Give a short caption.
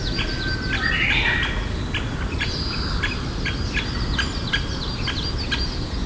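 Small forest songbirds singing.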